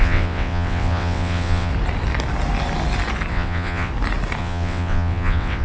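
City street ambience: footsteps on pavement, with short irregular steps over a low steady rumble of urban background noise.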